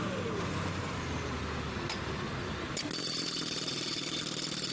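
Diesel truck engine running at raised speed, with a whine that falls in pitch within the first second. About three seconds in, a pneumatic jackhammer driven by the truck's VMAC UNDERHOOD VR70 air compressor starts hammering rapidly and loudly.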